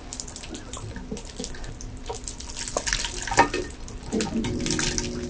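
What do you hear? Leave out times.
Wet, slippery squishing and crackling of live ice gobies on a plate as fingers press and stir through them.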